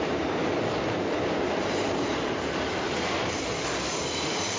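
New York City subway car in motion, heard from inside the car: a loud, steady rumble of wheels on rail and running gear, with a thin high wheel squeal coming in over the last second or two.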